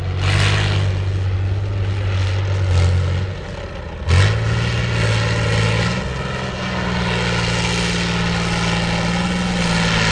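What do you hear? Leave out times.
BMP-1 infantry fighting vehicle's V6 diesel engine running hard under load in loose sand, its note rising and falling as it is revved. The sound breaks off abruptly several times.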